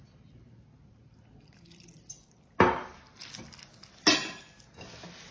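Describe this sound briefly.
Hand kneading a stiff fenugreek-leaf and gram-flour dough in a ceramic bowl: quiet rubbing and pressing of the dough, broken by four sharp clinks of the bowl.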